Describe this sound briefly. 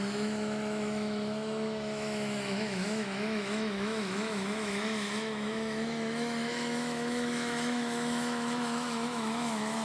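Dodge Ram diesel pulling truck at full throttle pulling a weight-transfer sled.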